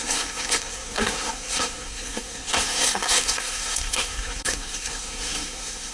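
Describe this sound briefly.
A blade chopping by hand: a run of irregular sharp knocks and cuts.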